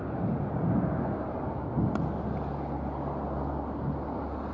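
A single sharp crack of a cricket bat striking the ball about two seconds in, over a steady outdoor rumble of wind on the microphone.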